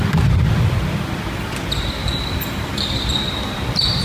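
A basketball bounced twice on a hardwood gym floor in a free-throw routine, each bounce a sharp thud. Short high squeaks follow, typical of sneakers on the wooden floor, and a single knock comes near the end.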